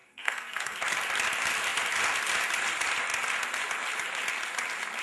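Audience applauding, a dense crackle of many hands clapping that starts suddenly about half a second in.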